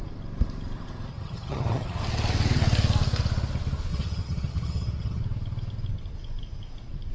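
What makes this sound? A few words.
rooster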